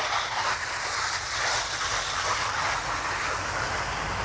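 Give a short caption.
Garden hose spraying water onto vegetable beds: a steady hiss of water.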